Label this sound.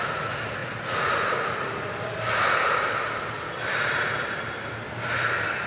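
breathing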